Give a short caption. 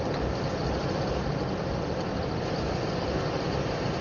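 Small portable generator running steadily at a constant speed.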